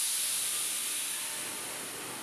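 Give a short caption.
Moscow Metro train pulling out of a station: a steady hum while it stands.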